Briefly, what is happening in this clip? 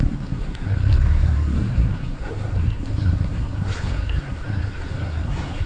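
Ford Fiesta MK8 ST's 1.5-litre turbocharged three-cylinder engine, with an aftermarket Scorpion exhaust, idling steadily.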